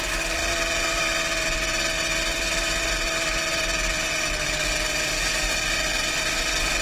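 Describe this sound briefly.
Yamaha Banshee's two-stroke twin engine running steadily at speed.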